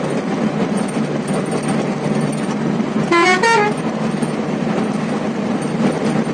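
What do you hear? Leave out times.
Steady engine and road rumble heard from inside a vehicle's cab in traffic.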